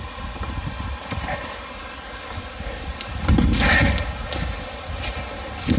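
Footsteps and rustling through long dry grass and weeds, with rumbling handling noise on the phone's microphone. A louder brushing rustle comes a little past halfway.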